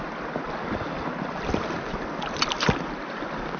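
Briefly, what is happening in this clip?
Flowing river water.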